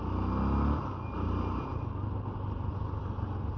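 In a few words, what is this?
motorcycle engine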